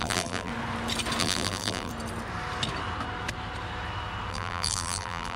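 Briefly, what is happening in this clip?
Rollback tow truck's engine running steadily while the hydraulic tilt bed carrying a pickup is worked.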